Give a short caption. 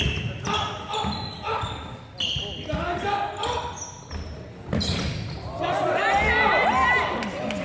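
Basketball bouncing on a sports-hall court, with repeated knocks of the ball and players moving, echoing in the large hall.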